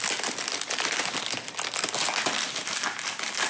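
Plastic packets of diamond-painting drills crinkling as they are handled, a dense, irregular crackle.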